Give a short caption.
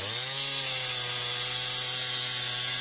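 Husqvarna 395XP two-stroke chainsaw running hard as it cuts into a teak trunk near the ground. Its engine pitch sags and recovers again and again as the chain loads up in the wood.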